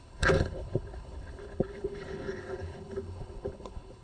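Speargun firing underwater: one sharp, loud crack about half a second in, followed by scattered fainter clicks and a faint steady hum.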